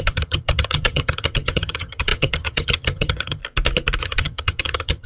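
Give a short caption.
Continuous rapid typing on an Akko 5087B Plus mechanical keyboard with Akko CS Jelly Black linear switches and DS PBT keycaps in Cherry profile: a dense, steady stream of keystroke clacks.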